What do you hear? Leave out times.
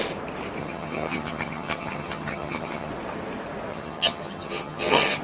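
Jjamppong noodles being slurped in several short, loud pulls, with quieter chewing between them.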